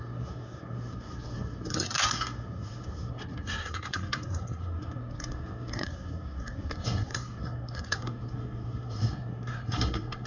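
Dry kibble clicking against the plastic tray of an automatic cat feeder as a Bengal cat paws at it and crunches the pieces, in scattered clicks and taps. The loudest rattle comes about two seconds in.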